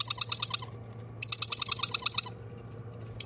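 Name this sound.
parrot chick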